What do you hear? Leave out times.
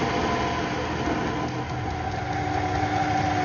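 Mini lathe running under cut as it machines an aluminium collar.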